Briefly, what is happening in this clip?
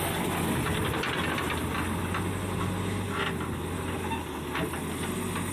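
Diesel engine of a JCB backhoe loader running steadily.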